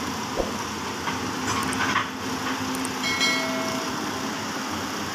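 Hyundai 220LC-9S crawler excavator's diesel engine running steadily close by, a constant low hum under a noisy mechanical drone.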